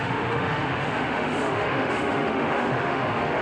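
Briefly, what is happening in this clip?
Loud, steady jet roar from a Lockheed Martin F-22 Raptor's two Pratt & Whitney F119 engines.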